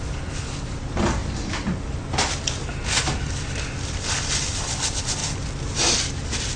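Crinkling and rustling of a white paper wrapper being handled and folded: a string of short, irregular crackles, a few louder ones near the start, the middle and about five and a half seconds in, over a low steady room hum.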